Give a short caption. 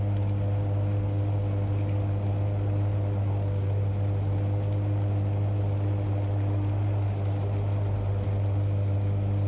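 Lawn mower engine running steadily while mowing grass: a loud, even drone with no change in pitch.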